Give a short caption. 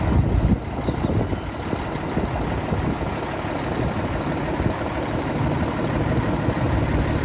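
Scania 124G 360 truck's straight-six diesel engine idling steadily.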